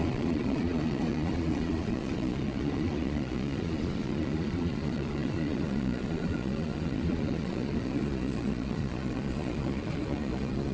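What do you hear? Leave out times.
Passenger train's heritage coaches rolling past close by, a steady rumble of steel wheels on the rails.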